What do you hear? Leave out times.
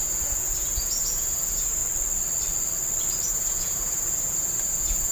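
Steady shrill insect chorus, one high continuous whine, with short high chirps scattered over it.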